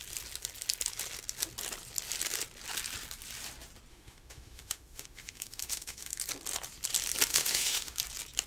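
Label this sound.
card pack wrapper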